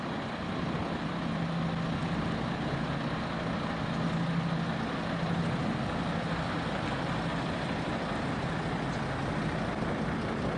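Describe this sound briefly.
Tractor unit's diesel engine running steadily as the truck drives slowly, towing a Smart car on a tow bar.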